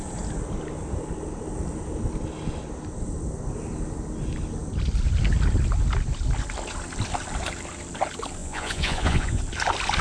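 Wind rushing over the microphone while a spinning reel is wound in. About halfway through, a hooked fish starts splashing and thrashing at the surface of the shallow water, a run of short, sharp splashes that grows louder as it is brought close.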